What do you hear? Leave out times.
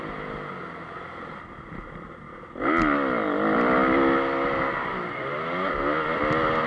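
2014 Honda CRF250 four-stroke single-cylinder motocross engine at race pace, revving up and down as the throttle is opened and shut through the bends.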